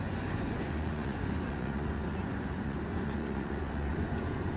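A fire engine's engine running steadily at the scene, an even low drone with no change.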